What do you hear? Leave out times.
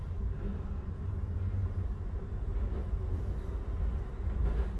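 Calgary C-Train light-rail car running along the track, heard from inside the passenger cabin: a steady low rumble with a faint humming tone above it and a few light clicks from the wheels and rails.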